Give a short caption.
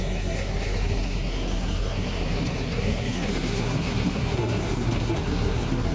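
A vehicle engine running steadily at low revs on a rough dirt road, mixed with road and wind noise.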